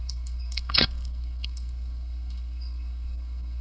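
A single sharp click about a second in, with a few much fainter ticks and a faint steady low hum underneath.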